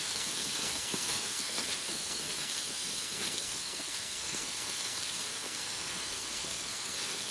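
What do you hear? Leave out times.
Handheld angle grinder with an abrasive disc grinding the face of a motorcycle brake disc.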